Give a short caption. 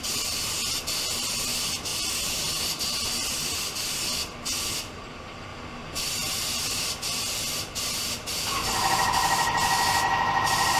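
Compressed-air hiss of a mini gravity-feed paint spray gun spraying black base coat, with several brief breaks as the trigger is released and pulled again.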